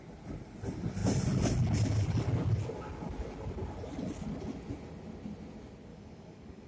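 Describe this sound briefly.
Freight train passing close by at a station platform.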